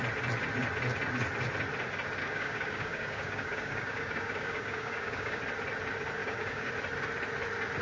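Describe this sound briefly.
Metal lathe running with a shock absorber body spinning in its chuck while a cutting tool is fed in to cut the tube open: a steady mechanical whir and rattle with a constant whine.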